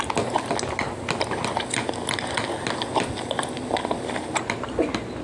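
Eating sounds close to the microphone: a string of irregular small clicks, taps and smacks from chewing and from handling a plastic bowl at the table.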